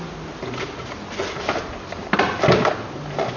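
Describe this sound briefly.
Hard plastic clicks and clattering knocks as the air filter housing and intake parts are handled and worked loose by hand.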